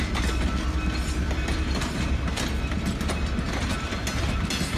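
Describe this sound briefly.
Passenger coach and steel caboose rolling past at low speed, their wheels clicking on the rails over a steady low rumble.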